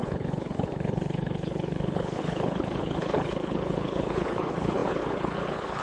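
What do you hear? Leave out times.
Motorcycle engine running steadily at an even pitch while riding along a road.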